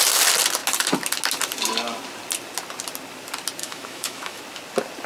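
Clear plastic bag crinkling as it is handled, loudest for about a second near the start, then thinning to scattered small crackles and clicks.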